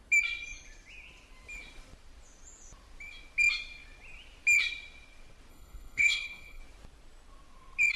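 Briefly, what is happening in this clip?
Blue magpie calling.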